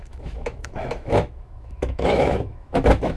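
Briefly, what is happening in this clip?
Hand hacksaw cutting through half-inch aluminum channel, metal scraping back and forth.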